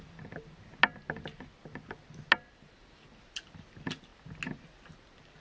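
Eating by hand from a banana leaf: scattered sharp clicks and soft taps of fingers working biryani rice on the leaf, with mouth sounds of eating. The loudest clicks come about a half and two seconds in.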